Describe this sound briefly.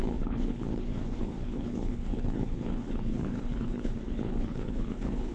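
A kitten purring, a faint steady low rumble, with light scuffling of small paws on a fluffy blanket.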